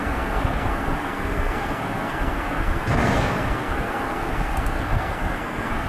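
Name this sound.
background noise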